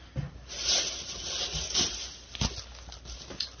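Rustling and crinkling of plastic shopping bags and packaging as purchases are rummaged through and lifted out, with a couple of light knocks about halfway through.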